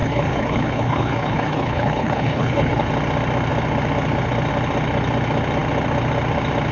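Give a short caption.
Detroit Diesel Series 60 engine of a 2001 MCI D4000 coach running, heard from inside the bus.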